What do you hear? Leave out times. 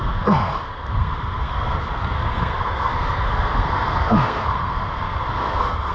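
Wind buffeting the camera microphone, a steady low rumble.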